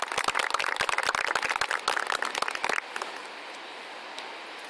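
A seated group applauding, many hands clapping quickly and irregularly. The clapping cuts off abruptly about three seconds in, leaving only a faint steady hiss.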